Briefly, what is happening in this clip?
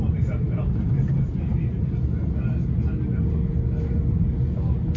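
C25 metro train in motion, heard from inside the carriage: a steady low rumble of wheels and running gear.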